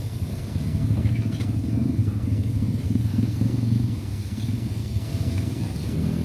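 A steady low engine rumble, over a faint hiss of pork sisig sizzling on hot iron sizzling plates.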